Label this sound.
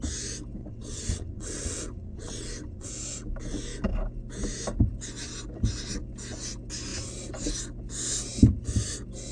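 barn owl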